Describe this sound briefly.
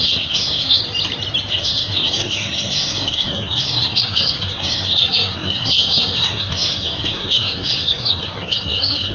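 A flock of chicken chicks peeping continuously, many short high peeps overlapping.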